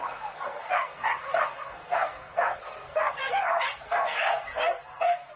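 Leashed hunting dogs yelping in a rapid string of short calls, about two a second.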